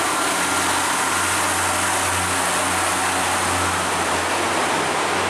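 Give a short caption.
Diesel train engine running steadily, a continuous low hum under a broad even noise.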